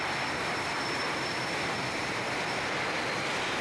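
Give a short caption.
Goods train rolling past at close range, a loud, even rushing noise as its overloaded wagon scrapes through the platform's roof sheeting.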